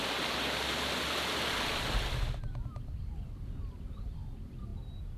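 A steady rushing hiss that cuts off abruptly about two and a half seconds in, followed by low wind rumble on the microphone and faint bird calls.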